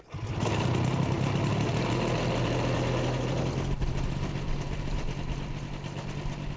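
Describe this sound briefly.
Aerolite 103 ultralight airplane's engine running.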